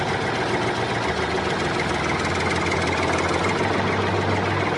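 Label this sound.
engine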